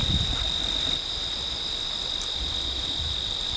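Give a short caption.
Crickets singing in a steady chorus, two continuous high trills at slightly different pitches, over a low rumble that swells and fades now and then.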